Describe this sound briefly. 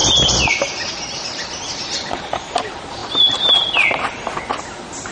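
Several forest birds calling.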